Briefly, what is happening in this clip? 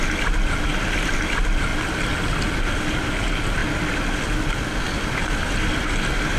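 Fast river water rushing and churning around a kayak in choppy rapids, heard close from a camera on the boat, with low wind rumble on the microphone.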